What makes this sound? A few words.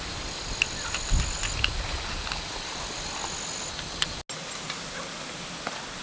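tobacco pipe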